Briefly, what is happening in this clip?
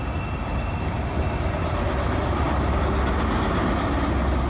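InterCity 125 Mark 3 coaches rolling slowly past on departure, the wheels clicking over rail joints.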